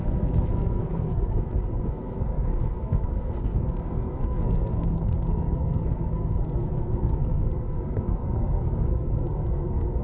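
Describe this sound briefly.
Steady wind rush and tyre rumble on a bike-mounted action camera's microphone as a road bike rolls along at speed.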